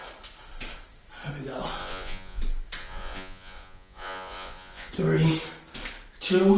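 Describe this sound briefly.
A man breathing hard through a bodyweight cardio interval.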